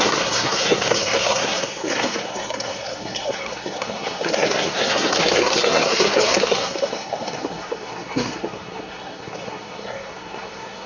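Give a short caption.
Shallow rocky river running over stones, a steady noise of flowing water.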